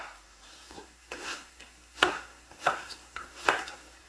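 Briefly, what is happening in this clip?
A chef's knife dicing zucchini on a wooden cutting board.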